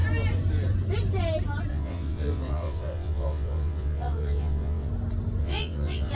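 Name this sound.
boat engine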